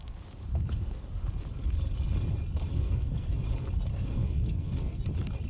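Wind buffeting the camera microphone and BMX tyres rolling over a dirt trail, a steady low rumble that grows louder about one and a half seconds in, with faint scattered clicks and rattles.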